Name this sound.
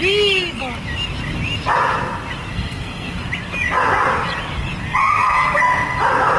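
dog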